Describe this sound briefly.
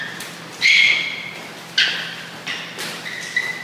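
Quick sparring footwork.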